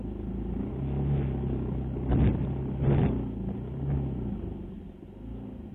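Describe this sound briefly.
Racal MC 125 dirt bike engine running under throttle on a rough dirt trail.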